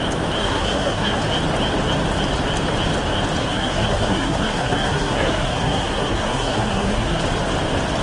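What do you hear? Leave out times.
Steady rain with scattered fine drip ticks, under a distant frog chorus that holds a continuous high trill.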